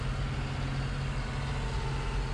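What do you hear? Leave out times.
A tipper truck's diesel engine runs steadily, heard from inside the cab, under road noise from the rough, broken gravel road.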